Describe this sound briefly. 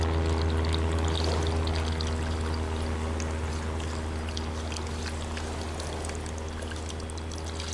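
Tea pouring and trickling from a teapot into a cup, over a steady low hum that fades. Scattered light ticks run through it.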